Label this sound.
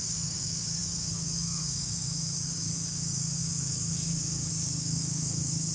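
insects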